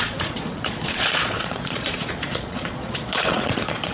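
Plastic wrapper of a basketball trading-card pack crinkling and tearing as it is opened by hand, in a few short crackly bursts.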